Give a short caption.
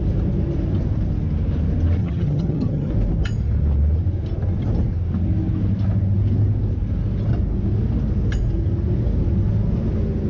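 Jeep engine running at low revs while crawling over rocks, its pitch rising and falling as the throttle is worked, with scattered sharp clicks over a heavy rumble.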